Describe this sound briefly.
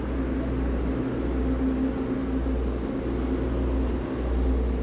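DRC1000-series diesel railcars' underfloor diesel engines running with a steady low drone as the three-car set moves along the platform.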